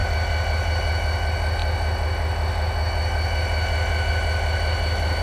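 CSX diesel locomotive running as a freight train passes: a steady low rumble with several steady whining tones above it, unchanging throughout, and a sharp click near the end.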